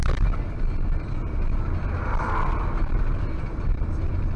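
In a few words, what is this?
truck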